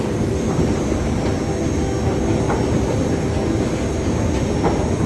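Steady mechanical rumble of a waste-sorting conveyor belt and its plant machinery running, with a faint steady hum and a few light knocks scattered through.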